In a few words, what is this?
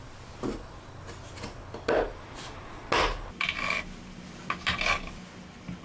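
router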